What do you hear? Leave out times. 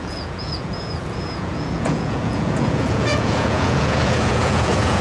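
A train running along the tracks.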